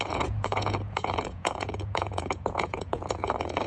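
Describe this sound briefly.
Glass jar rolling over rough asphalt, giving a string of irregular sharp clicks and clinks.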